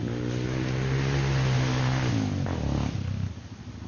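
Motorcycle engine running under throttle close by as it rides through a shallow stream, with water splashing. About three seconds in the engine note drops and fades out, leaving the steady rush of the stream.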